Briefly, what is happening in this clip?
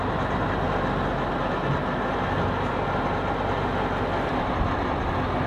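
Tatra 815 truck's diesel engine running under load as it tows an Ikarus 435 articulated bus.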